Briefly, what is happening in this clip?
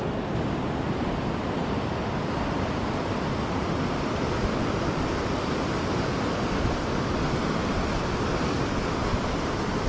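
Steady, loud rush of a fast mountain river's whitewater rapids close by.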